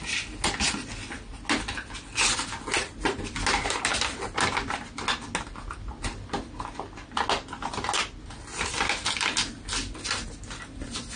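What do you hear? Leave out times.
Sheet of paper being folded and creased by hand.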